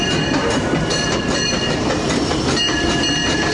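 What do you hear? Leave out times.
Disneyland Railroad steam locomotive under way, heard from inside the cab: a steady, loud running noise of the engine and wheels with a rapid, rhythmic clatter.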